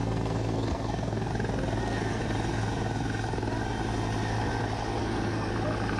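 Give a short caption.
Military helicopter running close by.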